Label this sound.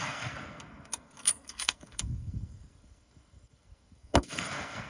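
rifle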